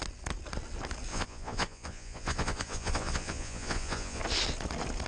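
Mountain bike rattling down a rocky dirt trail: a dense, irregular stream of clicks and clatters from the tyres over loose stones and the bike's chain and frame, over a steady low wind rumble on the microphone. A brief hiss comes about four and a half seconds in.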